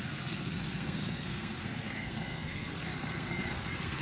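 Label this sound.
fish splashing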